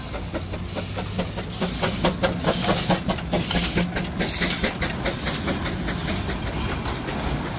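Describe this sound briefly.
Darjeeling Himalayan Railway narrow-gauge steam locomotive approaching, its rhythmic chuffing growing louder as it nears.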